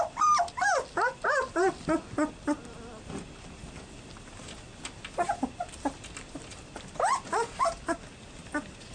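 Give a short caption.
Twelve-day-old German Shepherd puppies whimpering and squealing in short, high, wavering calls that come in clusters.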